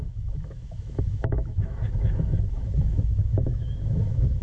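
A fishing kayak's hull bumping and knocking as the angler moves about on it: a low rumble with a few sharp knocks, one about one and a half seconds in and another a couple of seconds later.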